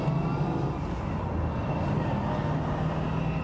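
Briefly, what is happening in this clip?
1965 Pontiac GTO's 389 V8, heard from inside the cabin while driving.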